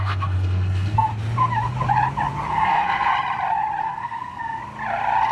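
Toyota Tundra pickup's engine pulling under load at low revs, rising in pitch about two seconds in, while its tires squeal and scrub on the sandstone slickrock as the truck crawls up a steep ledge.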